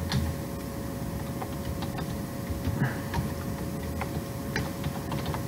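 Computer keyboard being typed on: faint, irregular keystroke clicks in short runs, over a faint steady hum.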